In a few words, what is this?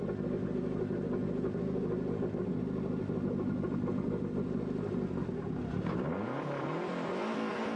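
rally car engine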